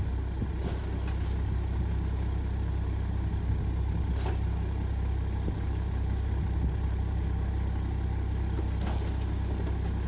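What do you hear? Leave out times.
Mack MR garbage truck's diesel engine idling steadily. A few sharp knocks and thuds come from recyclables being tossed into the McNeilus rear-loader hopper.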